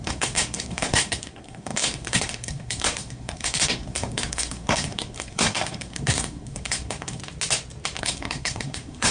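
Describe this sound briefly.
Firewood burning in an agungi, a traditional Korean wood-fired furnace: dense, irregular crackling and sharp pops, a few of them louder, over a steady low hum.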